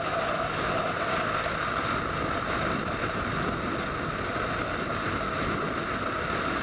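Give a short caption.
Steady, unbroken engine and road noise of a Honda Phantom TA200 cruiser motorcycle riding at highway speed, picked up by an action camera mounted on the bike.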